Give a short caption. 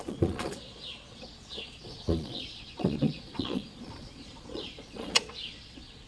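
A few knocks and some bird chirps.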